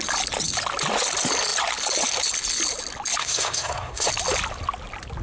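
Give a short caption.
Hooked fish thrashing at the water's surface, throwing up splashes in repeated bursts with short pauses between them.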